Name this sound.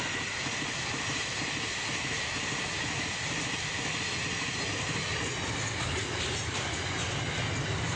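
freight train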